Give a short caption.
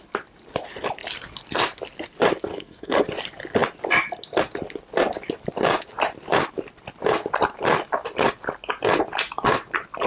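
Close-miked eating sounds: steady chewing and crunching with many wet mouth clicks, broken by a few longer slurps from spoonfuls of soup.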